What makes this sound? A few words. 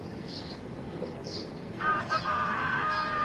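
bird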